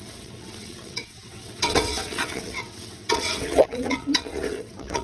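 Slotted metal spatula stirring and scraping through frying biryani masala in a metal pot, with a light sizzle. The scraping starts about two seconds in and comes in irregular bursts.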